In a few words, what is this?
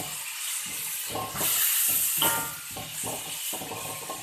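frying food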